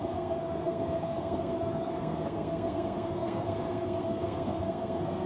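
Ring-die organic fertilizer granulator and its round polishing drums running steadily: a constant machine hum with a steady whine held at one pitch.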